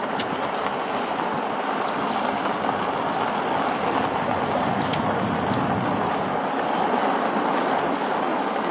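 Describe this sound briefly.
Golf cart driving along a dirt path: a steady noise of the cart running and its tyres on the ground.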